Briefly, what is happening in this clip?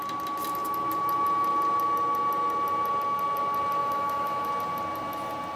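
CNC stepper motor driving the mill table's ballscrew through a jaw-type plum coupling with a steady high whine, stopping briefly between moves. A clicking runs with it, from the coupling's hard plastic spider rubbing as it shifts back and forth.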